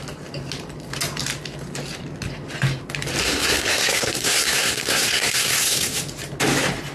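Paper sandwich wrapper crinkling and rustling while a man bites into and chews a fried chicken sandwich, with a few sharp clicks. The rustling grows louder about three and a half seconds in.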